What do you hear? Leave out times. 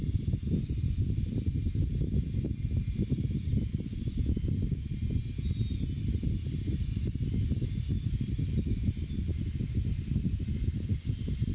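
Air rushing out of a small hole punched with an incense stick in an inflatable vinyl crocodile pool toy as it deflates.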